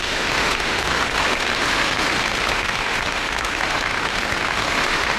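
Audience applauding steadily, many hands clapping at once.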